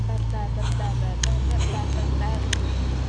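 Young women's voices chattering and laughing, indistinct, over a steady low rumble of road traffic; the voices fade out about two and a half seconds in while the rumble carries on.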